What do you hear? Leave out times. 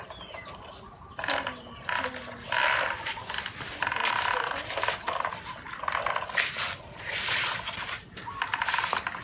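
Plastic toy trucks pushed and dragged over sandy dirt, giving intermittent rough scraping and gritty rolling noise that comes and goes in bursts. A few short vocal sounds are mixed in.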